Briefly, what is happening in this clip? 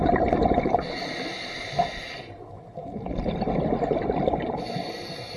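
Scuba diver breathing through a regulator underwater: a short hiss on each inhale.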